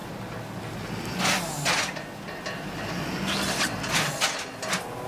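Tow truck engine running steadily as the truck reverses its wheel-lift under the front wheels of a Ford E350 cab and chassis, with several sharp clanks and rattles from the lift and chassis.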